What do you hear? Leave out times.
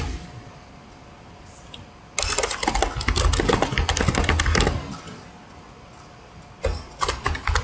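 Typing on a computer keyboard: runs of rapid keystrokes, four in all, separated by short pauses.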